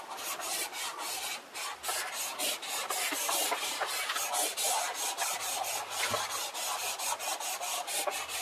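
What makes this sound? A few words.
scraping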